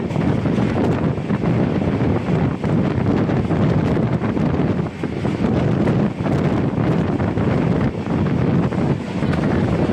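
Wind buffeting a microphone held out of a moving passenger train, over the rumble of the train running on the track. It is loud and gusty.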